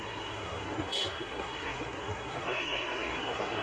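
Street traffic noise picked up on a phone video, steady throughout, with one brief sharp sound about a second in.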